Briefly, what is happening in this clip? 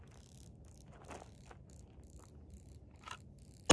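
Glock 44 .22 LR pistol firing.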